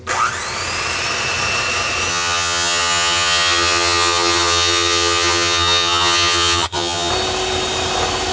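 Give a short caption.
Electric hand mixer running, its twin beaters whipping instant coffee, sugar and water in a glass bowl toward a foam.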